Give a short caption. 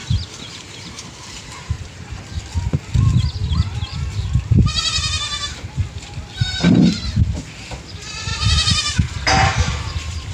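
Goats bleating again and again, about ten quavering calls spread through.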